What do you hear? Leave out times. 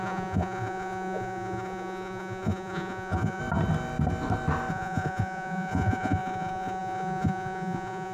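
Steady electrical hum, with scattered light clicks and knocks as rear disc brake pads and their metal clips and bracket are handled on a workbench.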